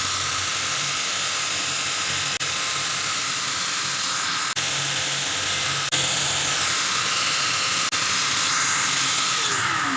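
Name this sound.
drill bit sharpener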